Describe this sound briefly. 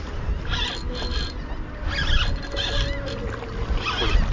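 Fishing reel being cranked in short, irregular spurts as a hooked black drum is brought in, over a steady low rumble of wind on the microphone.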